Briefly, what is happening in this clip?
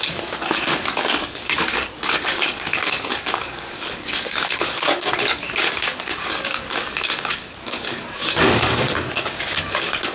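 Folded paper Pakistani rupee banknotes crinkling and rustling as they are unfolded, flattened and counted by hand.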